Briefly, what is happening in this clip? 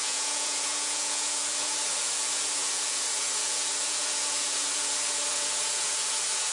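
CNC machine milling C45E steel with a Fraisa E-Cut end mill.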